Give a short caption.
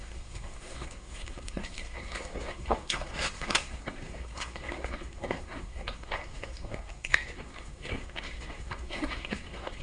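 A person biting and chewing a fried hot Cheetos-crusted king crab leg, with irregular crisp crunches of the coating throughout.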